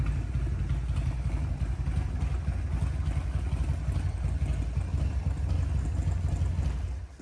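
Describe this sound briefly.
Buell M1 Cyclone's Harley-derived 1200cc air-cooled V-twin, fitted with a Buell race exhaust and Mikuni flatslide carburettor, running loudly at a steady idle.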